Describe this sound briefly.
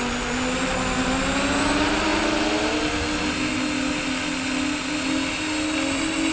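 Modded MJX Bugs 3 quadcopter in flight: its brushless motors and Gemfan 6045 three-blade props make a steady buzzing hum.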